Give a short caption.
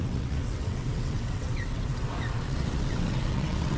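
Point-of-view motorbike ride in heavy city traffic: the bike's engine running under the rider.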